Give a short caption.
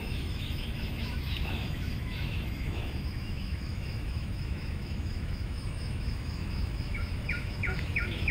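Jungle insects trilling steadily in a fast, even pulse, with faint bird chirps.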